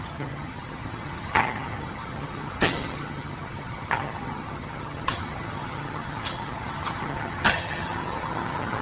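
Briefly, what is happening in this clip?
Honor guards' boots striking the pavement in a slow ceremonial march.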